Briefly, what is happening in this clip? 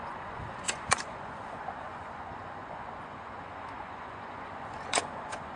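Pellet gun shots.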